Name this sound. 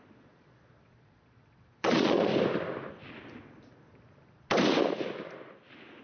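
rifle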